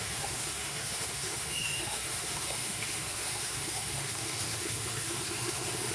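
Steady trickle of flowing water in a shallow ditch, with a brief faint high chirp about a second in.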